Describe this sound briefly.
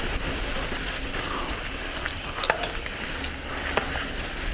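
Mountain bike rolling fast down a dirt singletrack: tyres crunching and crackling over loose dirt and gravel, with a couple of sharp clicks from the bike, over a steady low rumble of wind on the microphone.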